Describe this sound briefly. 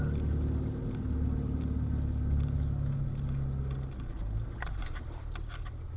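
Land Rover Discovery's engine droning low and steady as it wades slowly through deep floodwater, heard from inside the vehicle, with water rushing along the body.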